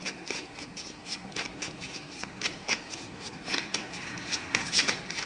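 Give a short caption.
A small deck of paper word cards being shuffled by hand: a faint, irregular run of quick soft clicks as the cards slide and tap together, a few louder ones along the way.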